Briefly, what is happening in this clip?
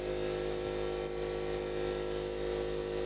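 Compressed-air paint spraying: a gravity-feed spray gun hissing steadily over the even, humming run of the air compressor that drives it.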